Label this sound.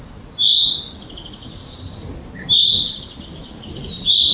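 chirp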